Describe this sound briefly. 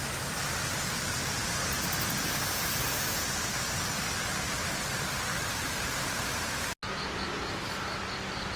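Steady outdoor background hiss.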